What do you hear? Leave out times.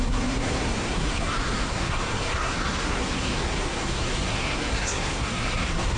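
Steady wind noise, heaviest in the low rumble, with a few faint bird calls scattered through.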